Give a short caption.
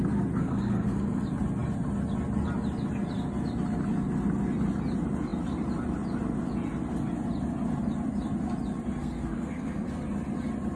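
Mini washing machine's motor running, a steady hum as the pulsator spins in the empty tub.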